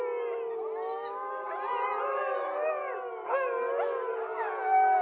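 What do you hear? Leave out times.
A wolf pack howling in chorus: many voices overlap in rising and falling glides over one long, steady howl.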